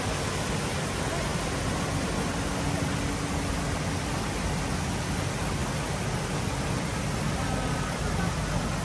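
Water falling steadily over a small rock cascade into a garden pond, a constant splashing rush.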